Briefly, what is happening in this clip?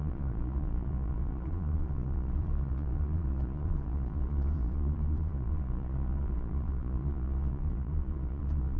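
A car driving along a road, heard from inside the cabin.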